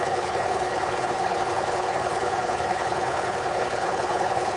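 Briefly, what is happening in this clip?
Steady, unchanging mechanical whirr and clatter of a film projector running, with a steady hum over it.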